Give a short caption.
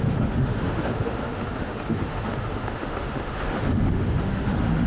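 Heavy rain pouring steadily, a dense even hiss.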